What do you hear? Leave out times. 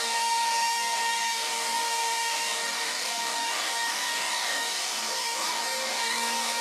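Electric chainsaw on a chainsaw mill ripping lengthwise through a log, its motor whining steadily under load as the chain cuts.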